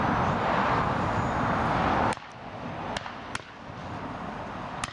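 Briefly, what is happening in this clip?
Claas Jaguar 950 forage harvester chopping maize and blowing it into a trailer, with the tractor running alongside: a steady, dense machine noise.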